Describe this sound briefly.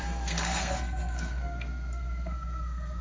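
An emergency vehicle siren, one long wail whose pitch glides slowly downward, with a few faint paper crinkles.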